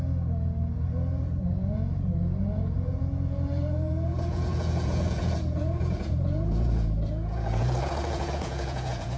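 Toyota 2JZ straight-six engine revving hard on a two-step launch limiter during a burnout, revs swinging up and down. A crackle of pops comes in about halfway, with a rushing noise of spinning tyres that is heaviest near the end.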